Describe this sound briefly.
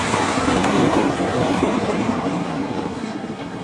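A vehicle passing on the street.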